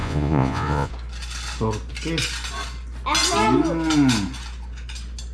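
A person's voice making a long, wordless hum or moan that rises and then falls in pitch, about three seconds in, after a few shorter voiced sounds. Forks clink against plates around it.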